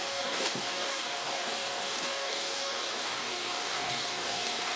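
Steady hiss of an unmodulated plasma-speaker arc, driven through a TV flyback transformer at about 130 kHz, with a few faint steady tones under it.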